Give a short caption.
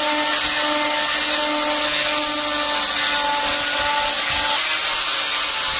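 Electric power tool running steadily while cutting or shaping teak wood, a steady motor whine with a hiss of the cut.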